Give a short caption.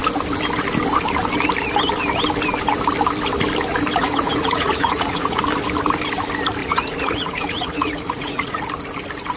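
Forest ambience.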